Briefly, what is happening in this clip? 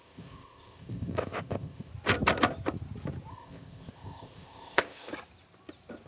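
Irregular sharp clicks and knocks from a single-phase pump starter's contactor being worked by hand, its plastic contact carrier pressed in and released.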